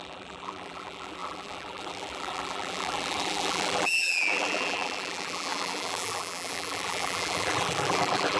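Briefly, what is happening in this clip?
JR Freight EF65 electric locomotive (EF65-2085) passing at speed with a long container freight train.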